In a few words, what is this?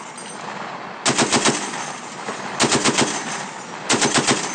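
machine gun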